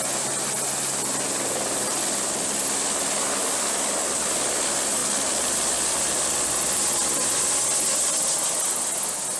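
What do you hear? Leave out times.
Firefighting helicopter with a slung water bucket hovering low overhead, rotors and turbine running loud and steady with a high whine above the rotor beat, while it fills its bucket from the river.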